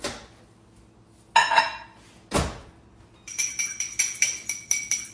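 Microwave door handled with a couple of knocks and a loud clunk, then a metal fork clinking against a small glass bowl, about five times a second with a ringing tone, as melted butter and heavy cream are stirred.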